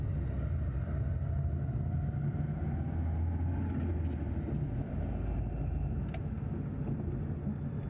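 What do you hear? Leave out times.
Car engine and road noise heard from inside the cabin as the car moves slowly.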